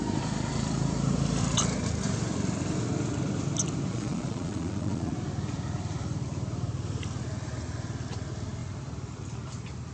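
A steady low rumbling noise, with a couple of faint clicks about two and four seconds in.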